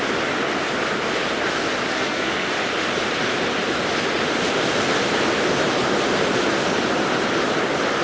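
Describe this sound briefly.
Ocean surf breaking on a beach.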